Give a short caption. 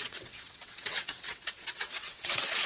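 Aluminium foil being crumpled and crinkled by hand.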